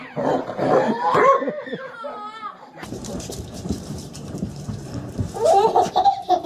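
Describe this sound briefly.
A baby laughing in repeated short bursts of giggles, one run after another.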